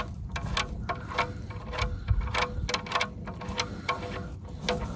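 Irregular light clicks and ticks, about three a second, with a slight ring, as the oil drain plug under the minivan is worked back in by hand and wrench.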